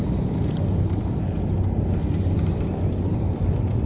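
Steady low rumble of wind on the microphone, with small waves lapping against a kayak hull.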